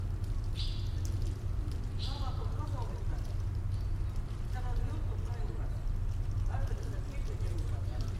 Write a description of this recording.
tallinn, former prison patarei, inner yard, swallows